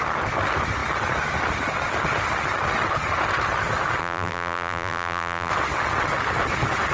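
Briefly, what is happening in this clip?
Wind rushing over the microphone together with road noise while riding along a road lane, a steady rushing hiss.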